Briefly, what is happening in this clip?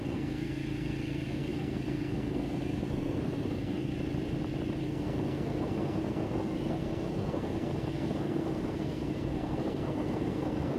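Motorcycle engine running at a steady, even speed, heard from the rider's seat.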